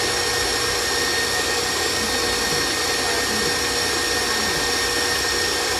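Stand mixer motor running steadily with a constant whine, whipping marshmallow icing in its steel bowl.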